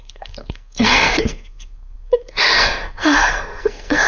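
A woman's breathy vocal sounds, three short bursts of breath about a second in, in the middle, and near the end, like gasping exhalations or soft breathy laughs.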